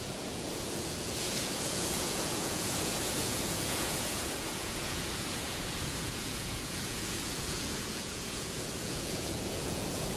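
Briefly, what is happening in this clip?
Ocean surf.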